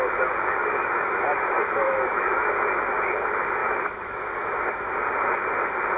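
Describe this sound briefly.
Icom IC-7200 transceiver's receiver on 20-metre SSB, a loud steady rush of band noise and static that switches on sharply as the transmit key is released. Faint, garbled voices of weak stations answering the call are buried in the noise, too weak to copy.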